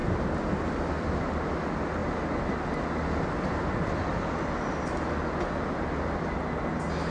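Diesel multiple unit's engines droning steadily with a low hum over a rumbling haze as the train pulls away.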